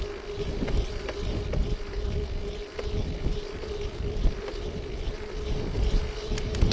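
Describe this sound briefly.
Wind buffeting the microphone of a bicycle-mounted camera, with road rumble and a steady hum throughout, and a few light knocks.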